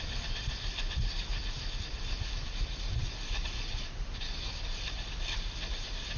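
Wooden sticks stirring and scraping thick two-part epoxy putty around a paper plate, a steady scratchy hiss that breaks off briefly a little past the middle, with low knocks and rumble underneath.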